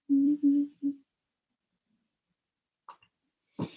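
A woman humming three short notes at a steady pitch, then quiet; a breath just before the end.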